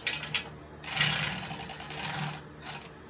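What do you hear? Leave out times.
Cordless electric ratchet running in several short bursts.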